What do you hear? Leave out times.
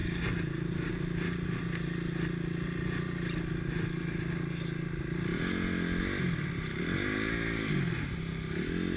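Trail dirt bikes' engines: one idling steadily throughout.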